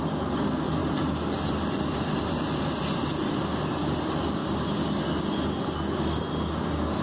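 Passenger train coach rolling slowly along a station platform: steady running noise of wheels on rails, with a low steady hum underneath.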